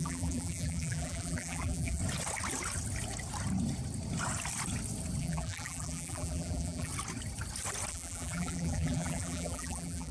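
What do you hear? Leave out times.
Shallow river water lapping and trickling at the shore.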